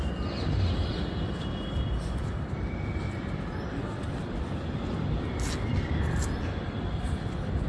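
Outdoor background: a steady low rumble of distant traffic, with a few faint, thin bird calls.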